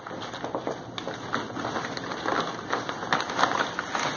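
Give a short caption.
Newsprint rustling and crinkling in irregular handfuls as a roll of freshly steamed silk is unwrapped from it.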